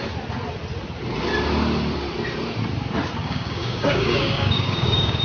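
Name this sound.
motor scooter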